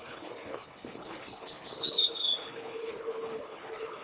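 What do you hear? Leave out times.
White-browed Warbler (Myiothlypis leucoblephara) singing.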